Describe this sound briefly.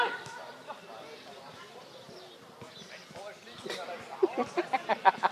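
Football match sounds.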